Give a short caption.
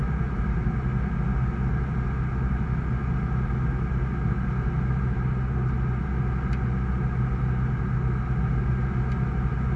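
Sling 2 light aircraft's Rotax 912 flat-four engine and propeller running steadily in flight, heard from inside the cockpit.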